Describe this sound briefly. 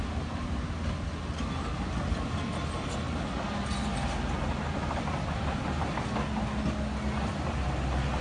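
Diesel engine of heavy earthmoving machinery running steadily under load, its pitch shifting now and then.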